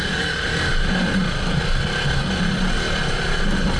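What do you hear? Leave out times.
Bajaj Pulsar NS200's single-cylinder engine running hard under load as the motorcycle rides a rough, rocky dirt track.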